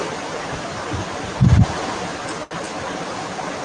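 Steady hiss of an online call's microphone and room, broken by two short low thumps in quick succession about one and a half seconds in, with a brief dropout in the audio just after.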